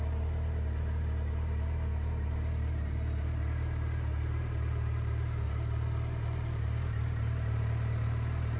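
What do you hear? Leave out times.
Suzuki Hayabusa's 1340 cc inline-four engine idling steadily through aftermarket Yoshimura exhausts.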